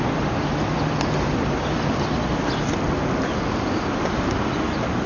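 Steady low rumble with wind noise on the microphone, with no distinct events standing out.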